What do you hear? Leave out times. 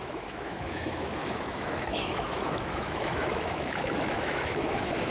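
Columbia River water washing and lapping against a rocky shoreline: a steady rushing noise.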